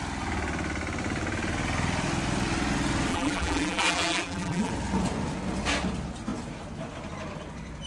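Swaraj tractor's diesel engine running steadily as the tractor moves slowly, with three short bursts of noise about three and a half, five and a half and seven and a half seconds in.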